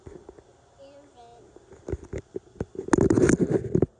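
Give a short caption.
Phone handling noise: irregular knocks and rubs against the microphone as the phone is moved and set down.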